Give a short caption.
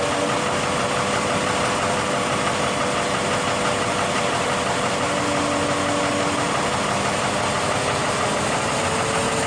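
Scania 470 hooklift truck's diesel engine running steadily while its hydraulics fold the hook arm down.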